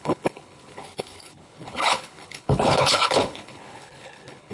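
Thin plastic penny sleeve rustling and scraping as a trading card is slid into it, with a short rustle about two seconds in and louder rubbing just after.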